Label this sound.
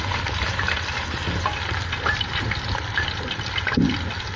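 frying oil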